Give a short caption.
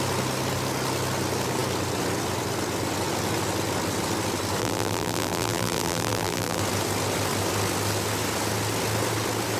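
The de Havilland Mosquito's twin Rolls-Royce Merlin V-12 engines run steadily on a ground run, propellers turning.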